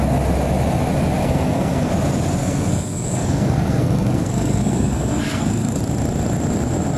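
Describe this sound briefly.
Road traffic: trucks and motorcycles passing close by on a mountain road, a steady loud engine and tyre rumble.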